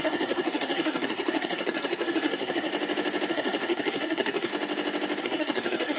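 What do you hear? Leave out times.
Mini lathe running with an end mill spinning in the chuck, milling a metal workpiece clamped in the tool post.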